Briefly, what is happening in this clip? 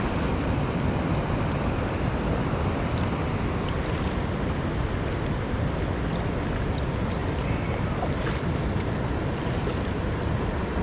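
Steady rush of wind buffeting the microphone, mixed with water lapping around a paddled kayak.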